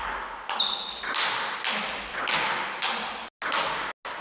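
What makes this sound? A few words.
table tennis ball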